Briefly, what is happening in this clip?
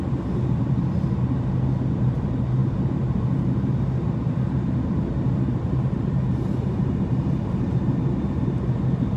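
Steady cabin noise inside a Boeing 737-800 in flight on approach: the drone of its CFM56-7B engines and the rush of airflow, with a strong low hum.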